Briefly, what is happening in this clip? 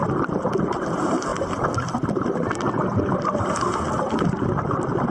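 Steady, muffled underwater rush and gurgling of water, picked up by a camera underwater.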